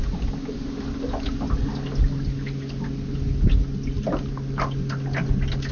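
Water dripping and lapping in small irregular splashes, over a steady low hum, with one dull thump just before three and a half seconds in.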